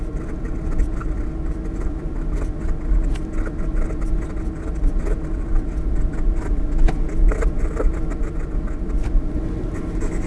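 Broad cursive italic fountain pen nib writing in cursive on notebook paper: a faint, irregular run of soft scratches and small ticks as the strokes are made.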